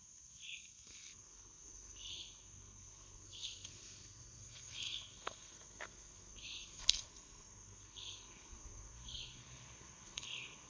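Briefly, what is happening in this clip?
Snaps, cracks and rustles of small sticks and twigs being cut, broken and laid out by hand for kindling.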